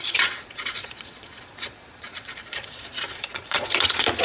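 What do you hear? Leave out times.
Steel multi-tool pliers cutting and working a thin wire inside a plastic headphone earcup.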